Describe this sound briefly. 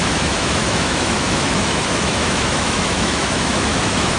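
Rushing water of a spring-fed river, a steady even rush.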